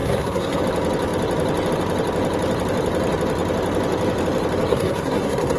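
Janome Horizon computerized sewing machine stitching through fabric, running at a steady speed with an even hum.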